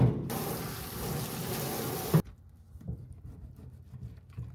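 Water running hard from a sink faucet into a stainless-steel basin, shut off abruptly about two seconds in. After that, faint light clicks of a filleting knife on a wooden cutting board.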